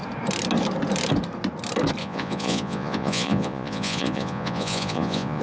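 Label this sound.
ratchet wrench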